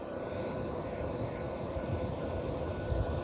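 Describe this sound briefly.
Professional dog-grooming dryer blowing steadily through its hose onto a dog's coat, its sound shifting a little as the airflow moves.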